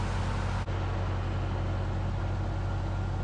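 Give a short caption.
Tractor engine running steadily while it lifts and places round hay bales onto a feed wagon, its pitch and level changing abruptly a few times.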